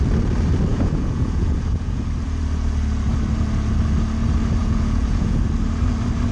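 Adventure motorcycle's engine running steadily under way, with wind noise on the microphone. A steady hum holds an even pitch through the middle, then the sound changes near the end.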